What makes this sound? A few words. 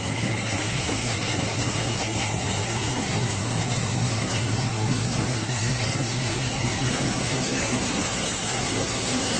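truck engine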